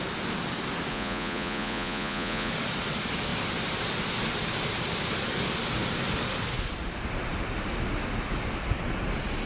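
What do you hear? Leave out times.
Waterfall rushing steadily as it pours into its plunge pool.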